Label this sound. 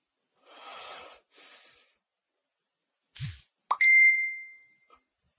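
plop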